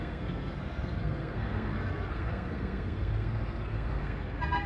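Steady low rumble of engines and traffic, with one short, high-pitched beep about four and a half seconds in.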